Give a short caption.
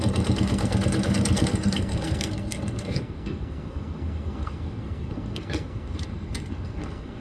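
Juki 8700 single-needle lockstitch flat-bed sewing machine stitching leather.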